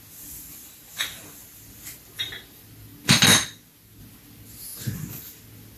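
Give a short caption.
Hard plastic counterweight slabs of a scale-model crane clacking as they are stacked by hand onto the ballast.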